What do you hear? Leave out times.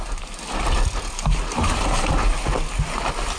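Mountain bike descending a wet, muddy and stony forest trail.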